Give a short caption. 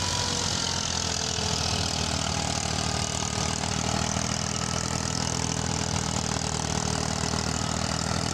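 Massey Ferguson 240 tractor's three-cylinder diesel running steadily under load, driving a wheat thresher, with a steady whine from the spinning threshing machinery over the engine.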